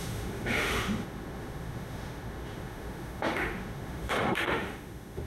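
A carom billiards shot: the cue tip strikes the cue ball with a sharp click, and about a second later two louder clicks come close together as the balls collide.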